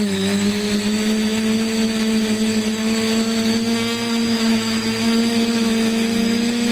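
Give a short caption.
Electric motors and propellers of an RC quadcopter, heard up close from the camera mounted on it: a loud, steady buzzing hum whose pitch dips and recovers briefly a few times as the throttle changes.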